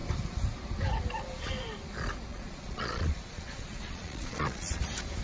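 Staffordshire bull terrier growling and grunting in short bouts as it plays in a spray of water, over the steady hiss of the spray.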